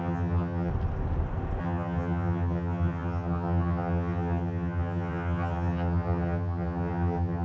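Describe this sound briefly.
Steady rumble of a moving bus, heard from inside its cabin: engine and road noise at highway speed with a steady hum held over it.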